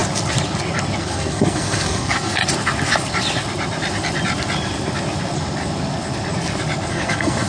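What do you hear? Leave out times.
Dogs panting as a Siberian husky and a large black long-haired dog play-wrestle, with a few short scuffling knocks scattered through it.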